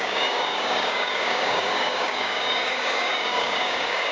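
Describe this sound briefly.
Rotary polisher with a foam pad running continuously against a car's painted panel, machine-cutting a scratch with cutting compound. Its motor gives a steady high whine that wavers a little in pitch.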